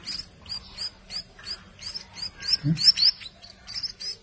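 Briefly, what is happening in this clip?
A brood of nestling songbirds, which the keeper takes for munias or a similar finch, giving rapid, high, repeated begging chirps as they are fed water from a syringe.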